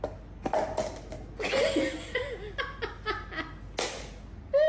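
Two women laughing hard, breaking into a high-pitched squeal near the end, with a few sharp slaps or knocks, the loudest about four seconds in.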